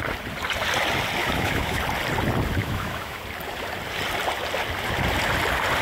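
Small waves lapping in the shallows, with wind buffeting the microphone; the noise eases briefly in the middle.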